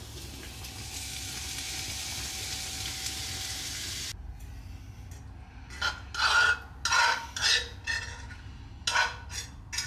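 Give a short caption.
Beef mince sizzling in a non-stick frying pan and stirred with a silicone spatula.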